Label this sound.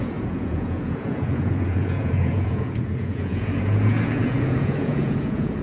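traffic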